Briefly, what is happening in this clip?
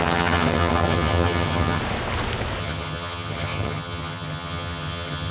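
Small waves washing on a sandy beach.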